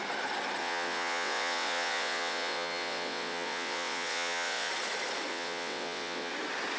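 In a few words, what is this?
train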